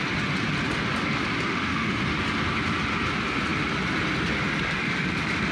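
OO gauge model trains running on the layout: a steady hum and rattle of small electric motors and wheels on the track.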